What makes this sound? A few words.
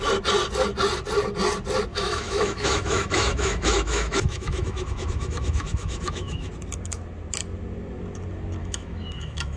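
hand saw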